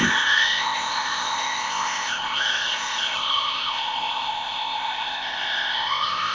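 Scale RC hydraulic excavator's pump whining, its pitch stepping down and back up several times as the boom, arm and bucket move.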